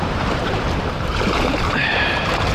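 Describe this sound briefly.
Shallow saltwater sloshing and lapping around a wading angler's legs, over a steady wind rumble on the microphone.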